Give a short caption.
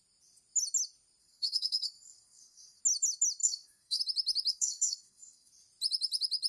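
Male purple-throated sunbird singing.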